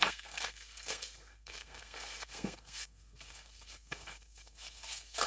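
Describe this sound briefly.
Scattered rustles and soft thumps of a raw brisket being handled: its plastic vacuum-pack wrapping crinkling as it is pulled off, a paper towel dabbing the meat, and the heavy brisket being lifted and set down on a cutting board.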